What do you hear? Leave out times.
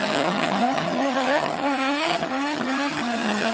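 Audi Sport Quattro S1's turbocharged five-cylinder rally engine revving hard, its pitch rising and falling again and again with rapid throttle changes as the car is driven flat out and sideways, with tyres squealing.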